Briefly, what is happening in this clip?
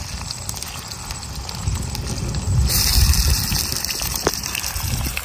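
Chicken pieces frying in hot oil in a karahi.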